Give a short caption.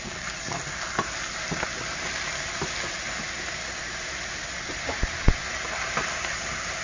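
Wooden spoon stirring and clacking against a stainless steel pot with food frying faintly.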